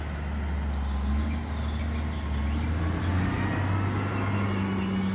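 John Deere 744H wheel loader's diesel engine running, a steady low drone that steps up slightly in pitch about two and a half seconds in.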